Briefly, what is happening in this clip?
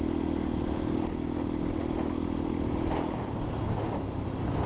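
Honda XLR250 enduro motorcycle's single-cylinder four-stroke engine running under way.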